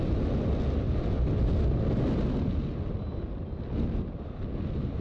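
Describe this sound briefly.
Airflow buffeting the microphone of a hang glider's onboard camera in flight.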